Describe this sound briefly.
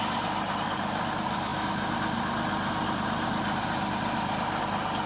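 Case 930 tractor's six-cylinder diesel engine idling steadily.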